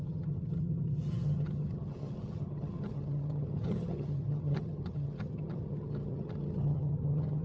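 2023 Ford Bronco's 2.3-litre turbo four-cylinder running at low revs in the crawl gear over a rock garden, heard from inside the cab. Its note shifts a little about one and a half and six and a half seconds in, with scattered knocks and clicks.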